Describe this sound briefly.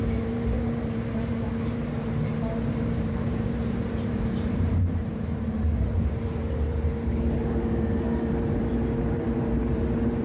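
Hong Kong Light Rail Phase III light rail vehicle running, heard from inside the car: a steady electric hum of the traction equipment over the rumble of wheels on track.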